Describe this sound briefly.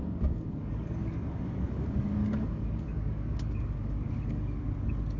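Truck diesel engine heard from inside the cab, its pitch rising and falling several times as it is revved and shifted through a 13-speed Eaton Fuller Roadranger gearbox.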